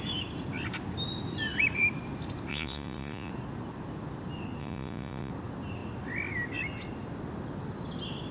Unnamed Road, Kronshagen, Deutschland - Blackbirds and wind at dusk
Evening around sunset on a windy day, footway along a railroad embarkment beside dwellings, blackbirds singing and calling, constant wind in the populus and other trees as well as omnipresent distant traffic noise. Tascam DR-100 MK III built-in uni-directional stereo mics with furry wind screen. 120 Hz low-cut filter, trimmed and normalized.
Kronshagen, Germany